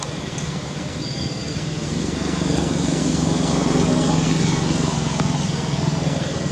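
Steady low engine rumble, growing louder about one and a half seconds in.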